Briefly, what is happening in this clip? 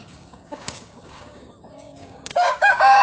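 Rooster crowing.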